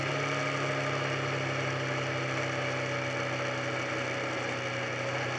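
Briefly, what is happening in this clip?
Motorcycle engine running steadily at cruising speed, heard from on board the bike.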